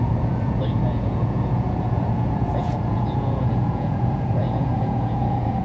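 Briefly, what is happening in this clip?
Steady rumble and rush of a Kyushu Shinkansen bullet train heard from inside the passenger car at speed, over a low steady hum. A whine falls slowly in pitch through the first two-thirds as the train slows for its stop.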